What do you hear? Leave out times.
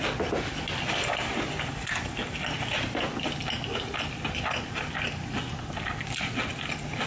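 A person chewing and biting food close to the microphone: a steady run of small wet mouth clicks and crunches.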